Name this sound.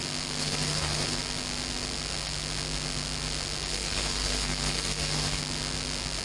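electrical hum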